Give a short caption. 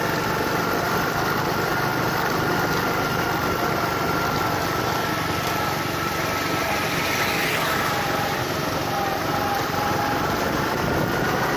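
Motor vehicle driving across a steel truss bridge's road deck.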